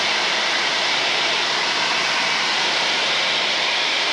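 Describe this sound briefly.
Steady cockpit noise of a 1978 Cessna 172N in flight, engine, propeller and airflow together, heard as a loud, even hiss with faint steady engine tones through the headset intercom feed.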